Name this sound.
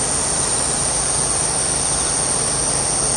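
crickets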